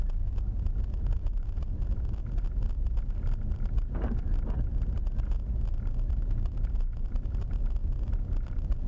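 A vehicle on the move: a loud, steady low rumble of road and engine noise, with wind buffeting the microphone.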